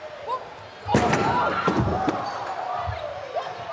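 A loud slam about a second in, from a brawl among merchandise tables, followed by shouting voices.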